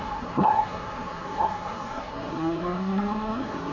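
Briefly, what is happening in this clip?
Inside a Tobu 10030 series electric train car.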